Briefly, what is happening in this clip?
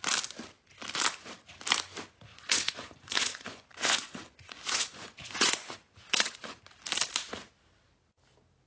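Airy, foamy slime being stretched and squeezed by hand, crackling and popping as its sticky air pockets pull apart and burst.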